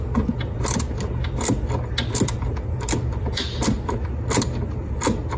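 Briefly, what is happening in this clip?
Socket wrench on a short extension clicking in short irregular runs as a 3/8 bolt is worked by hand.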